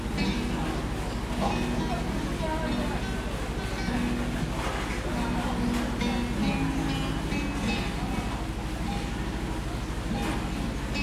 Tehran Province, Tehran, مسیر راهپیمایی درکه - پلنگ چال، Iran - Breakfast